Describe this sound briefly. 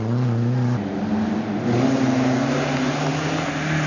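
Racing car engines at full throttle on a hill climb, the pitch climbing hard and dropping at each gear change as the cars accelerate uphill.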